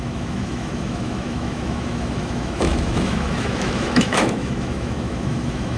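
Small tubing cutter being turned around a 3/8-inch copper tube, over a steady machinery hum; a sharp scrape about two and a half seconds in and a couple of quick clicks about a second and a half later as the cut finishes.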